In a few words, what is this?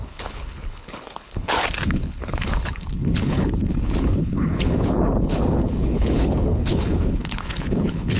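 footsteps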